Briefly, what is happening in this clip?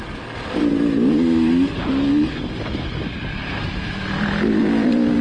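Enduro motorcycle engine repeatedly revving up and dropping back as the throttle is opened and closed.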